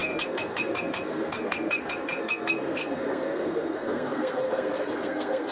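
Hand hammer striking a glowing steel billet on an anvil, about five quick blows a second, each with a ringing note off the anvil. The blows stop a little past halfway, then resume faster and duller near the end. A steady roar runs underneath.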